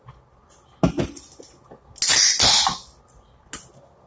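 Close-miked eating sounds of lamb birria: a few small crackles about a second in, then two loud, noisy mouth sounds in quick succession, and a short click near the end.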